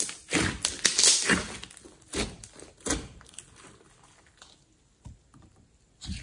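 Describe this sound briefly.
Hands squeezing, pressing and folding a large mass of thick slime, giving wet crackling and squelching pops in four bouts with short pauses between.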